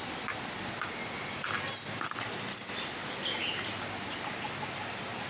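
A hen pecking crushed eggshells in a plastic tub: four sharp taps about half a second apart, then the pecking stops. A few short, high chirps from a small bird follow in the background.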